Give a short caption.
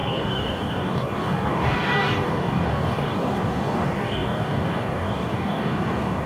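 Steady rumble of outdoor traffic.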